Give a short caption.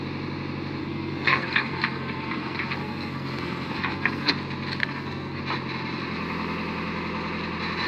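Backhoe loader's diesel engine running steadily under load while the bucket digs into soil and stones and tips them into a trailer.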